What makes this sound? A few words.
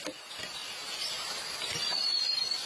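bird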